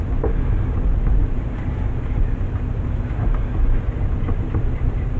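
A silicone spatula stirring soap batter in a plastic measuring cup, with faint scrapes and a few light taps against the cup's side, over a steady low hum.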